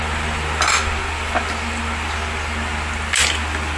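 Two sharp clinks of mussel shells and dishes knocking at the table, one about a second in and a louder one near the end, over a faint steady low hum.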